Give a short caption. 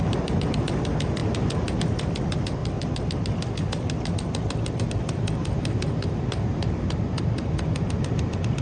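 Sand being scratched: a rapid, even run of fine scratches over a steady low rush.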